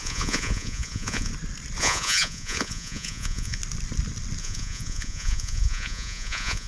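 Campfire crackling in a fire pit, with scattered small pops from smouldering wood shavings, the strongest about two seconds in, over a steady low rumble.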